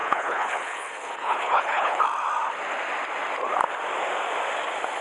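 Steady rush of sea surf washing over a rocky shore.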